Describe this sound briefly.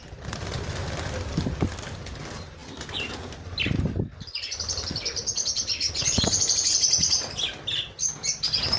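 A flock of budgerigars flapping their wings as they fly up around the aviary.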